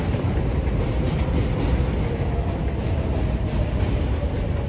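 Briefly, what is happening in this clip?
R33/R36 Redbird subway train moving along the elevated platform.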